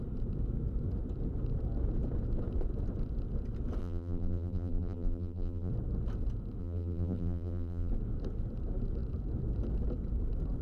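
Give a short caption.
Subaru Legacy rally car at full speed on a wet gravel stage, heard from inside the cabin: loud, steady engine and road noise.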